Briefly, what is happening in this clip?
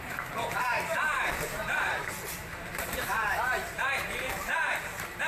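Gym crowd and corner people shouting short, high-pitched calls again and again during a boxing bout, with a few brief sharp knocks among them.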